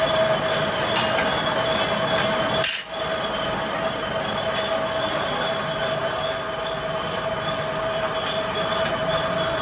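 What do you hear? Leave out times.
Belt-driven pillar drill press running and drilling into a metal plate, a steady machine whine whose pitch changes abruptly a few times.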